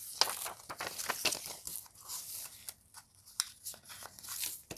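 Paper episode-guide insert rustling and crinkling as it is folded up and handled, with scattered sharp clicks and crackles.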